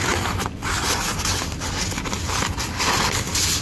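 Paper rustling and sliding as stiff postcard cards are drawn out of and tucked back into a paper envelope pocket in a handmade journal, with a few small ticks of handling.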